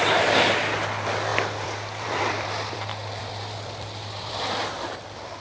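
Ozone paraglider wing rustling and rushing as it is pulled up off the grass and fills with air overhead, in swells that come and go, with wind on the microphone.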